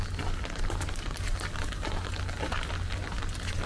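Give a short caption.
Raindrops pattering irregularly on an umbrella, scattered taps and crinkles over a steady low rumble.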